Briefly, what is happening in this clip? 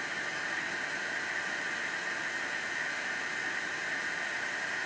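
A steady noise like a hiss with many held tones in it, loudest in the upper middle of the range.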